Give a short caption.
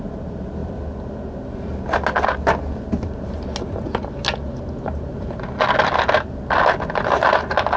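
Mechanical keyboard being typed on in bursts of rapid keystrokes.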